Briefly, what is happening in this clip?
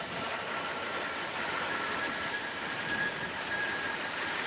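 Passenger cars of the CP Holiday Train rolling past, mixed with an engine idling nearby and wind buffeting the microphone.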